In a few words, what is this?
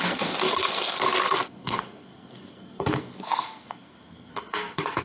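food preparation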